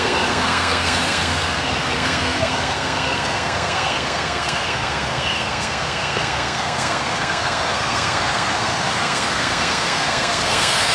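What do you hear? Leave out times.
Rain and wet-street traffic.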